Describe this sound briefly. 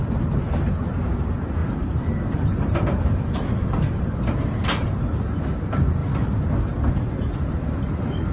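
Narrow-gauge railway carriage running slowly, heard from on board.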